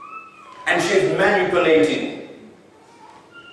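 A man speaking, bracketed by two short high-pitched gliding calls, one that rises and falls just after the start and one that falls near the end.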